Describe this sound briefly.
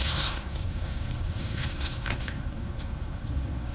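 Black satin ribbon rustling and rubbing against a plastic headband as it is wound on and pressed down by hand, in short irregular scrapes and crinkles.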